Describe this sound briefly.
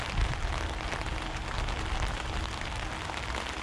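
Steady, dense pattering of water, like rain falling on a surface, with a few dull thumps now and then.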